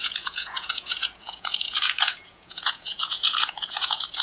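A cut-open miniature latex balloon squeezed and rubbed between the fingers as its beads are pushed out into a glass bowl: an irregular run of small crackles and clicks.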